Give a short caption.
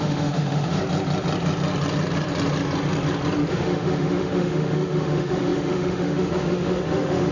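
Matech Ford GT GT1 race car's V8 idling steadily while warming up. The pitch wavers slightly with a few small blips of the throttle.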